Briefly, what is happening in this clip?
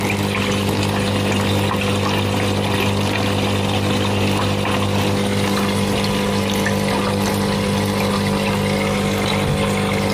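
Aquarium filter running: a steady trickle of water with many small ticks, over a constant low electric hum.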